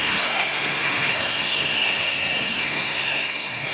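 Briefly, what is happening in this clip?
Jet airliner engines running with a steady rushing noise.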